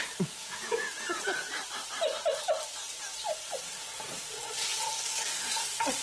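Chunks of beef sizzling as they brown in hot fat in a cast-iron Dutch oven, with a wooden spoon stirring and scraping them around the pot.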